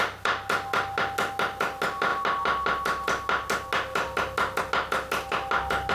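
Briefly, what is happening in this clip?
A heavy cleaver chopping garlic cloves on a thick wooden chopping block.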